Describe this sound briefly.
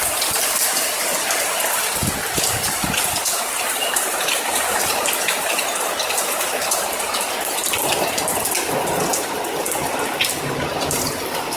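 Heavy thunderstorm rain pouring down steadily: a continuous hiss of rainfall with many sharp drop splashes close by.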